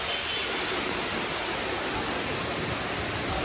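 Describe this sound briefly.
Steady hiss of heavy monsoon rain.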